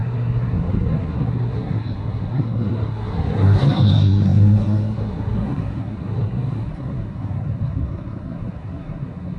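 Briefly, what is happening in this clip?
Motorcycle engine running at road speed through traffic, with a steady low hum and some wind noise.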